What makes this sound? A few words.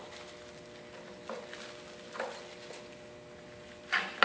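glue spreader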